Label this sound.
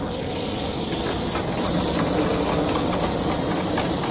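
blowtorch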